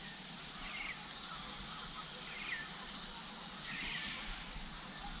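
Steady high-pitched drone of insects from the riverside bush, with a few faint short bird chirps over it.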